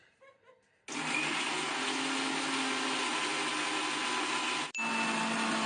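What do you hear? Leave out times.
Electric kitchen mixer grinder running at full speed.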